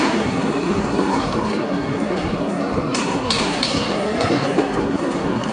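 Meitetsu Kowa Line electric train running past on the tracks, a steady rumble with scattered clacks from the wheels.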